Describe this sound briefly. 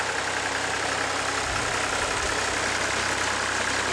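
Tractor engines running steadily while pulling trailed sugar beet harvesters through the field, with the harvesters' lifting and cleaning gear working.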